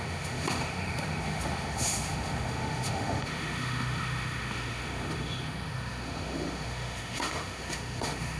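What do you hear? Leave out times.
Tennis ball being struck by rackets and bouncing on a hard court during a rally.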